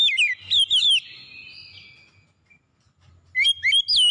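Oriental magpie-robin calling loudly in two bursts of quick, sweeping whistled notes: one right at the start and another about three and a half seconds in.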